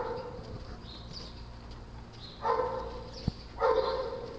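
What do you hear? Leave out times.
A dog barking over and over, in short runs of one to three barks with pauses between.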